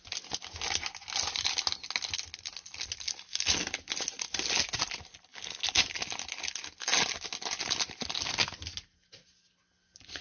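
Wrapper of a 1994 Topps Series 2 baseball card pack being torn open and crinkled by hand, a crackling rustle with a few brief lulls that stops shortly before the end.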